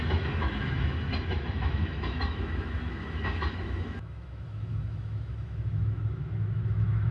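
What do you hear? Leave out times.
N gauge model KiHa 30 series railcar running on model track: the small motor hums and the wheels click over rail joints now and then.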